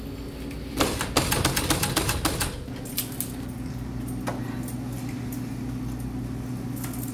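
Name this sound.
footsteps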